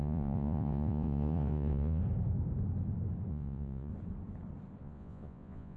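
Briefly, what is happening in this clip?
A car passing on the road.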